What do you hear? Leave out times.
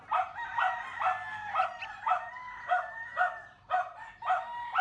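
Yellow-vented bulbuls calling.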